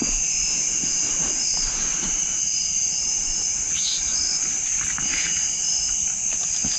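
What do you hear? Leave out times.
Night-time insect chorus of crickets: a steady, high-pitched trill with a pulsing chirp beneath it, broken by a few faint clicks and one sharp click late on.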